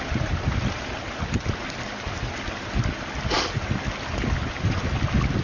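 Small wood fire crackling, with scattered pops and one brief louder hiss about three seconds in, over a steady rumble of wind on the microphone.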